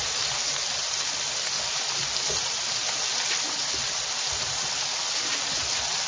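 Four high-fat beef smash burger patties sizzling in their own grease on an electric flat-top griddle: a steady hissing crackle.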